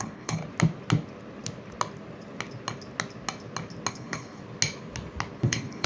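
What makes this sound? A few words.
spoon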